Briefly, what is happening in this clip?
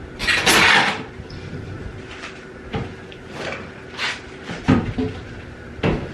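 A paper towel rubbing and wiping across the glass walls of a glass terrarium, with scattered light knocks against the glass and frame.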